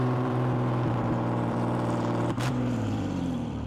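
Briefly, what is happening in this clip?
Drift car's engine revving hard, its pitch climbing and dropping again and again, over a heavy hiss of spinning, sliding tyres.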